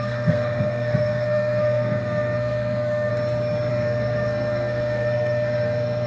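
Vacuum cleaner running with a steady high whine as its wand and hose suck dust out of a forklift's wiring compartment, with a few light knocks of the wand near the start.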